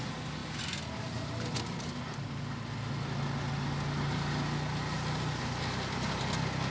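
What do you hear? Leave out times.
Auto-rickshaw's small engine running as the three-wheeler drives through traffic, heard from inside its open cab. The engine note rises and falls as it speeds up and slows, over road noise and a few sharp rattles.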